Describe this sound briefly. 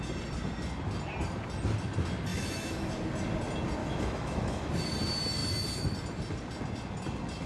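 Freight train of tank cars rolling slowly past, its steel wheels rumbling on the rails.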